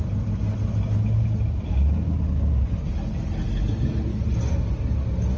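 Car engine running with a deep, low rumble that shifts in level.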